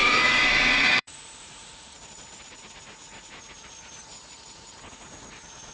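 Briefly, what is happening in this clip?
Electric heat gun switched on with a click, its fan motor spinning up with a rising whine into a steady blowing rush.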